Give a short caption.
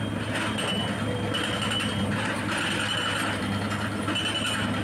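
Sany SY225C crawler excavator working in a rock quarry: its diesel engine and hydraulics run under load with a steady, fast rattle as it digs and loads blasted rock.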